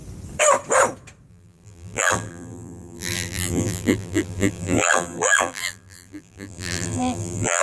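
Pitbull puppy giving a string of short barks and growls, the loudest cluster about four and a half to five and a half seconds in: protest noises that the owner reads as the puppy telling her no, refusing to get out of the truck bed.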